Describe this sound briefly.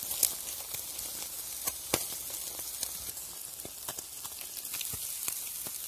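White amur (grass carp) chunks on skewers and in grill baskets sizzling over hot charcoal, a steady hiss with scattered sharp crackles and pops.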